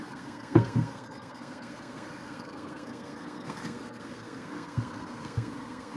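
Small handheld blow dryer running with a steady whirring hum, blowing onto a chipboard craft piece. Two sharp knocks about a second in, then a few lighter knocks later.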